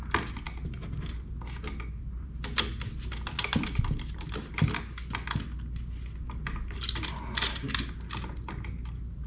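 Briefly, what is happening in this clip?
Irregular clicks, taps and scrapes of a screwdriver and stiff copper wires against a plastic outlet receptacle as the wires are pushed into its back-wire holes and the terminal screws are tightened.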